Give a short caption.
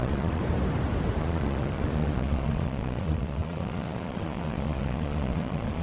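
Steady rushing of a waterfall over granite ledges, with wind buffeting the microphone.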